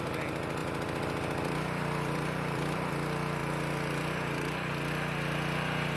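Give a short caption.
Mi-T-M ChoreMaster 3000 PSI pressure washer's single-cylinder gas engine running steadily, freshly pull-started and opened to full throttle.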